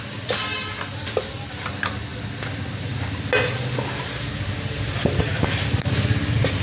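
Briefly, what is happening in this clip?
A kitchen utensil stirring chicken filling in a hot pan, clicking and scraping against the pan in irregular strokes over a faint sizzle, as chopped vegetables are mixed into the cooking chicken.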